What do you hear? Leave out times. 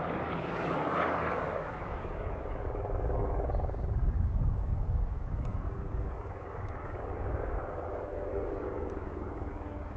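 Eurocopter AS532 Cougar military helicopter flying overhead with a water bucket slung beneath it.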